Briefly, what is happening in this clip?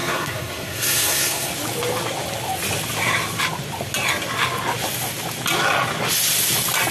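A ladle stirring and scraping in a black iron wok of buffalo rendang, with scattered clinks and knocks.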